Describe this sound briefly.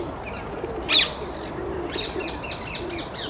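Rose-ringed parakeets screeching in harsh, repeated calls.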